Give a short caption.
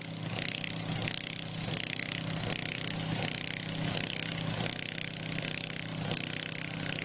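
Garden pulling tractor's engine running hard.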